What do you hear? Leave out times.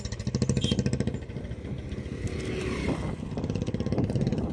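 Wind buffeting the microphone of a handlebar-mounted camera on a road bicycle riding at speed.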